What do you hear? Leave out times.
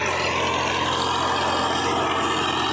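Tractor engine running steadily under load while a tractor-mounted rotavator churns the soil, a continuous low engine drone mixed with a dense rushing clatter of the blades and earth.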